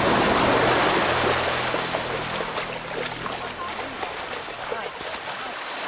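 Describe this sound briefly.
Film soundtrack of a crowd of bathers rushing out of the surf: a dense wash of splashing water and shouting that gradually dies down.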